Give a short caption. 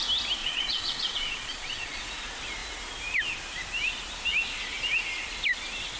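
Birds chirping in many short, high calls over a steady, loud hiss.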